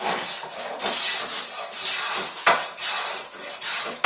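Hand edge tool shaving a curved wooden boat timber: a series of scraping strokes, roughly one or two a second, with a sharper stroke near the middle.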